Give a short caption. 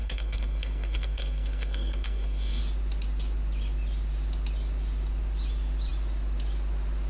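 Typing on a computer keyboard.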